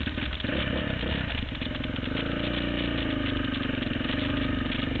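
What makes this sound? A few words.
ATV engine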